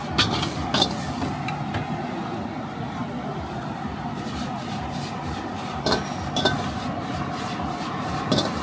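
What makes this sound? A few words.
wok stir-frying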